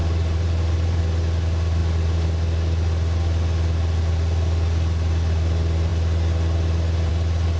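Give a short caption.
Single-engine floatplane's piston engine and propeller running steadily in cruise flight, a constant low drone heard from inside the cockpit.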